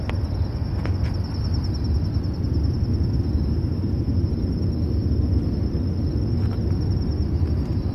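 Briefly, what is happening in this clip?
Crickets trilling steadily in a high, finely pulsing tone, over a low rumble.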